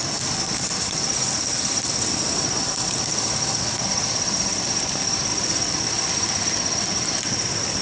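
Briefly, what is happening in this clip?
Steady high-pitched insect drone, with scattered crackles and pops from a wood-ember fire roasting a spitted bird.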